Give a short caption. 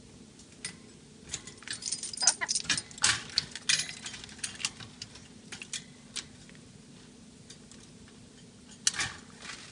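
Black-capped lory moving about its wire cage: scattered groups of sharp clicks and light metallic rattles, with quiet gaps between them.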